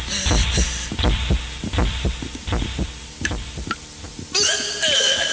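Repeated dull thumps, about two to three a second, growing fainter over about five seconds, then a brief pitched, voice-like sound that wavers in pitch near the end.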